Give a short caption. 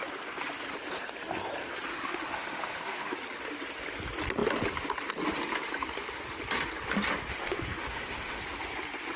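Water rushing and splashing steadily through a Keen Mini Max high banker's hopper and sluice. Several times, scoops of gravel are dumped onto the wet grizzly bars, giving short rattling splashes.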